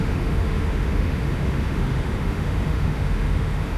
sound of the bridge on the +15 walkway Calgary
Alberta, Canada